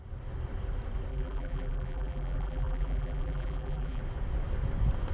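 Steady outdoor background rumble of engine and traffic noise with a faint hum, starting suddenly and growing a little louder.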